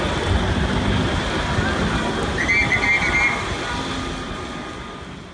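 Street noise of traffic and a crowd gathered in the road, a dense steady rumble and hubbub, with a short run of high-pitched pulsing tones about two and a half seconds in; it fades out near the end.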